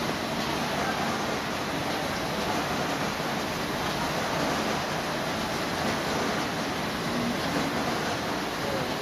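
Mitsubishi Diamond 3000 six-colour sheet-fed offset printing press running: a loud, steady, dense mechanical noise.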